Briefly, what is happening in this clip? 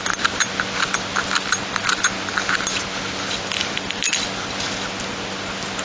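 Multi-tool can opener cutting through the wall of a tin can: many quick metallic clicks and scrapes as the blade is worked along the tin, sped up.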